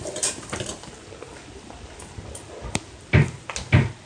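Footfalls from the apartment above, heard through the ceiling: scattered light knocks and clicks, then two heavier thuds about half a second apart near the end.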